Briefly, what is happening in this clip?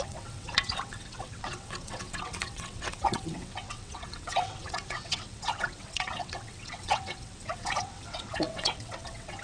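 Grain being rubbed and stirred by hand in several basins at once.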